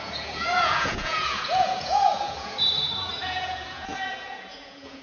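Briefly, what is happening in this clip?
Basketball being bounced and several short sneaker squeaks on a hardwood gym floor during play, with voices of players and spectators echoing in the hall.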